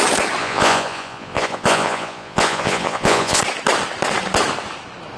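Fireworks firing in quick succession: an irregular string of sharp bangs and pops, a little over two a second, as shots launch and burst overhead.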